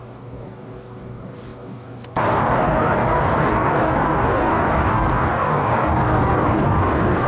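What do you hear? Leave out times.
Airbus A321neo airliner with CFM LEAP-1A turbofan engines passing overhead on approach, landing gear down.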